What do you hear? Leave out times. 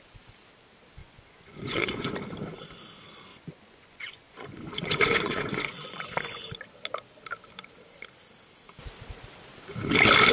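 Scuba diver's regulator breathing heard underwater.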